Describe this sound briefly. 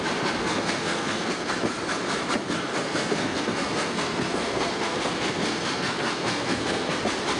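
Passenger coach of a moving train running along the track: a steady rush and rumble with fine rapid clicks from the wheels on the rails, heard at an open coach window.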